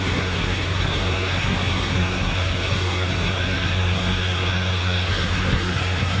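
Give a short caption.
Cabin noise of a de Havilland DHC-3 Otter turboprop in flight: the steady drone of its turbine engine and propeller.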